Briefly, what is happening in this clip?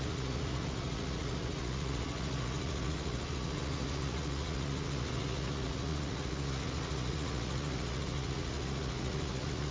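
Helicopter in flight: steady engine and rotor noise, a constant loud drone with a low hum that does not change.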